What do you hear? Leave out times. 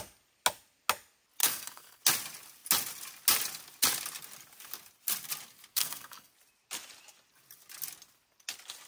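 Machete chopping into a thick green bamboo stem near its base.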